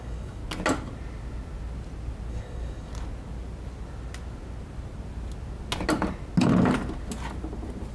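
A few hard knocks and thuds: a sharp knock about half a second in, then a cluster of louder clunks about six seconds in, with faint ticks between.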